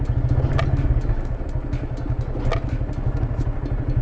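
A TVS Apache motorcycle's single-cylinder engine running steadily as it is ridden on a rough off-road track. Two sharp clicks come through, about a second in and again near three seconds.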